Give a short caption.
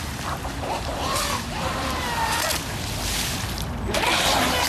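Radio-controlled model boat running on a pond, its motor whining in short bursts that rise and fall in pitch with the throttle. Three louder rushes of spray and water come from the hull as it speeds past.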